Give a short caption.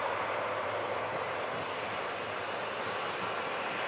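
Boeing 777-200ER's twin GE90 jet engines running at low thrust, a steady noise.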